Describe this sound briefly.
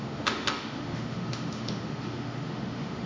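Plastic tubing and connectors clicking and tapping as they are handled and fitted at a heart-lung machine's roller pump heads.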